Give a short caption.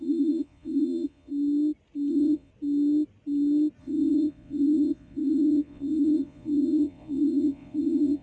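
Recorded quail call played from a speaker as a trapping lure.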